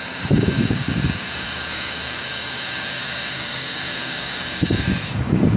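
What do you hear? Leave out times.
Coil tattoo machine buzzing steadily as it works on skin.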